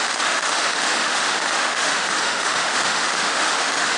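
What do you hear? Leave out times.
A large audience applauding steadily: a dense, even clapping that holds at one level throughout.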